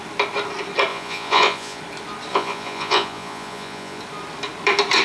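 Irregular sharp metallic clicks, some single and some in quick clusters, as a hand works a small lock or key.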